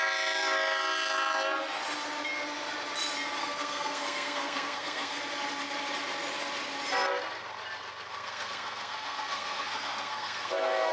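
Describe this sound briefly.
Diesel locomotive horn sounding a long chord.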